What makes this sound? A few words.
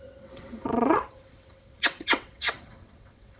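parrot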